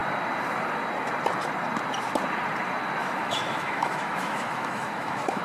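Tennis ball being hit back and forth in a rally, with four sharp pops of ball on racket and hard court about a second or so apart, the second and fourth the loudest, over a steady background hiss.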